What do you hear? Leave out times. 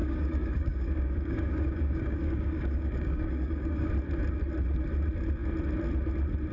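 Steady, loud rumble of wind buffeting and road vibration picked up by a GoPro Hero 2 mounted on a road bike's handlebars while riding.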